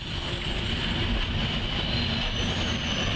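Passenger railway coaches rolling past at close range: a steady low rumble of wheels on the rails with a constant high-pitched wheel squeal over it.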